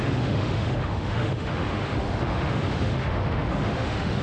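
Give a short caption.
Polaris Sportsman 570 ATV's single-cylinder engine running steadily under way, with wind buffeting the microphone.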